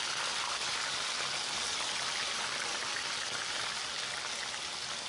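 Potato strips deep-frying in hot oil in a pan: a steady, dense sizzle full of fine crackles, easing off a little toward the end.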